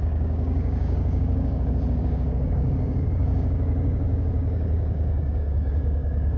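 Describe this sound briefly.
Harley-Davidson Low Rider ST's Milwaukee-Eight 117 V-twin engine running as the bike is ridden at low speed, heard from the rider's seat. It holds a steady low note for most of the time.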